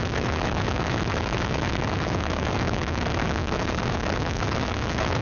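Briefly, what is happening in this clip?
Loud, steady helicopter noise heard from inside the cabin: the rotor and engine drone without a break, with a steady low hum.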